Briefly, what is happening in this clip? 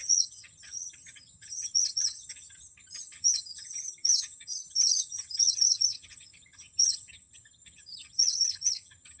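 Bittern nestlings giving shrill, high begging chirps in quick irregular clusters as they are fed, over a faint steady high whine.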